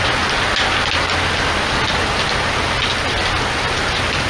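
Steady rain during a thunderstorm, with single drops tapping at irregular moments; a few louder taps come close together about a second in.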